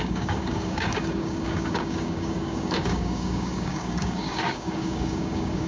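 JCB 3DX Super backhoe loader's diesel engine running steadily as the backhoe works, with four sharp knocks as the bucket pushes against the concrete culvert pipe. The first knock, about a second in, is the loudest.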